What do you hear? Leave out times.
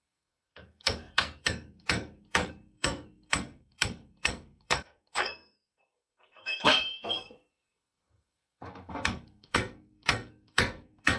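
Hammer blows on a steel punch driving the old wooden handle stub out of a hatchet head's eye, the head held in a bench vise.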